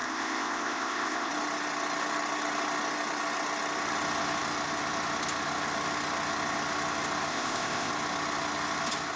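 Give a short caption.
Maracó 15 HP wood chipper's petrol engine running steadily while branches are fed through and chipped.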